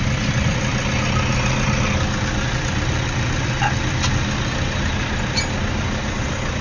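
A machine running with a steady low hum, with a few faint light taps over it.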